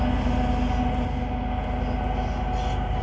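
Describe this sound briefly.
A 2M62U diesel locomotive section's two-stroke diesel engine runs under power as it pulls its train away, with a steady low rumble and engine tones. The sound fades steadily as the locomotive recedes.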